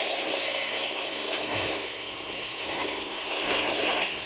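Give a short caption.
Double-stack intermodal freight train rolling past: a steady noise of wheels on the rails with a strong hiss.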